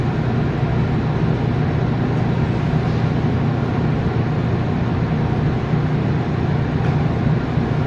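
Steady low machinery hum and rumble of a bakery production room's equipment and ventilation, unchanging throughout.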